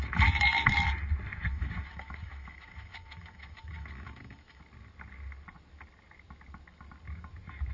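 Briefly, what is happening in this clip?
Mountain bike ridden over a dirt trail: wind rush on the microphone with the bike rattling and knocking over the rough ground.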